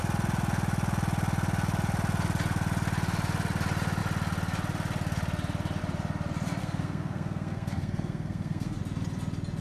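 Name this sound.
riding lawn mower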